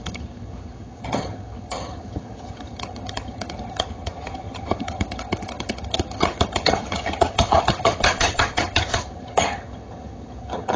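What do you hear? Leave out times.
Hands handling a small plastic-packaged item: scattered light taps and clicks.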